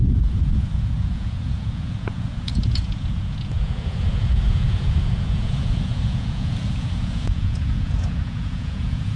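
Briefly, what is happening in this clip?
Wind buffeting the microphone.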